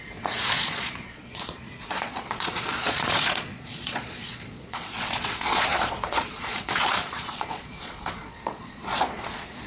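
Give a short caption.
Glossy paper catalogue pages handled by hand: fingers rubbing and smoothing the pages and a page being turned over, giving quiet, repeated paper swishes and crinkles.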